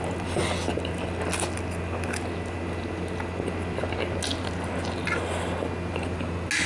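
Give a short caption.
A person chewing a mouthful of spicy instant noodles close to the microphone.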